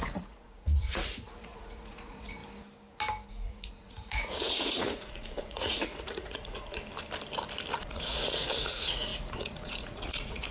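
Kitchen clatter: dishes and utensils clinking and knocking at irregular moments, with a heavy thump about half a second in and a little water.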